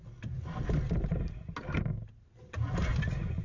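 Ski-Doo Formula 500 snowmobile's two-stroke engine being pull-started and firing, catching in three short rough bursts before cutting off suddenly near the end. It is firing on stale, varnished gas after sitting for years.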